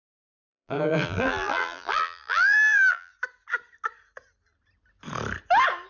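Exaggerated wordless vocal cries: after about a second of silence, a run of yelps and one long cry that rises and falls in pitch, then a few short yelps and, after a pause, more cries near the end.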